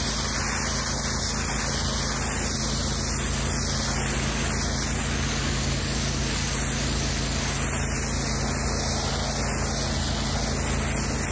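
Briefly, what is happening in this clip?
Pressure washer wand spraying a high-pressure jet of water onto brick steps: a steady hiss of spray with a steady low machine hum underneath.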